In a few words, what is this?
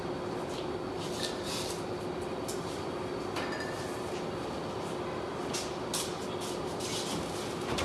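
handling noise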